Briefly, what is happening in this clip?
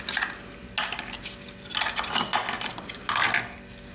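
Small cosmetic containers (a nail polish bottle and lipstick cases) being handled and opened by gloved hands. Scattered sharp clicks and taps as they knock and set down, with brief rustling, over a faint steady hum.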